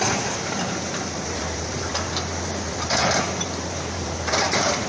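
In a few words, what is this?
rocks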